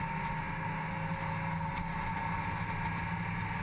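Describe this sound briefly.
Mazda MX-5 Cup race car's four-cylinder engine running hard at racing speed, a steady loud drone heard from inside the open-top cockpit.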